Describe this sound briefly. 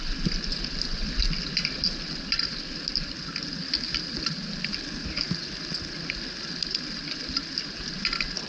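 Underwater ambience on a wreck dive.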